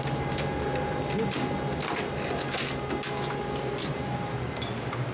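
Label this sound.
door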